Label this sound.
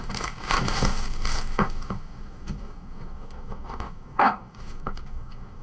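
shrink wrap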